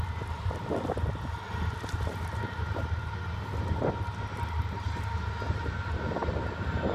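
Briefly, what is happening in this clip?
Wind buffeting the microphone over a steady low rumble with a faint, steady whine.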